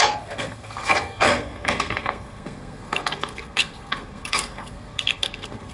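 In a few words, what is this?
metal tools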